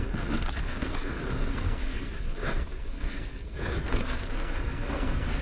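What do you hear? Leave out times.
Mountain bike riding fast down a dirt trail: knobby tyres rolling over packed dirt, with frequent knocks and rattles from the bike over bumps and jump landings, over a steady low rumble.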